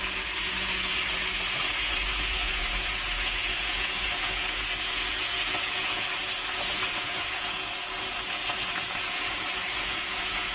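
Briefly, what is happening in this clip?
Chicken pieces frying in oil in a wok, giving a steady sizzle.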